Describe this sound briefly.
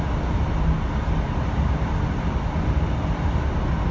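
Interior running noise of a British Rail Class 150 Sprinter diesel multiple unit at speed: the steady drone of its underfloor Cummins diesel engine mixed with the rumble of wheels on the rails.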